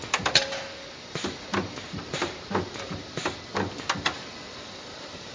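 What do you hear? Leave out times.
Car-body assembly line noise.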